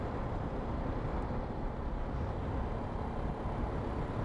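Motorcycle ride: steady wind rumble on the microphone over the running engine, with no change through the stretch.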